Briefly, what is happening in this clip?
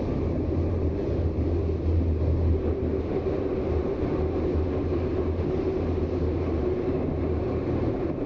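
Inside an 81-717/714 metro car running at speed through a tunnel: a loud, steady rumble of wheels on rail.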